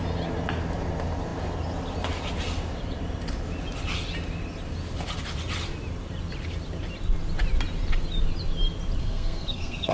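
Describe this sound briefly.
Food-prep handling sounds over a steady low hum. First come light cuts of a knife through raw pork belly on a plastic cutting board.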